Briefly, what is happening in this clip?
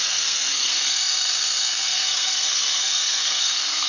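Handheld power drill running steadily, spinning a foam Mothers PowerBall polishing ball against a plastic headlight lens.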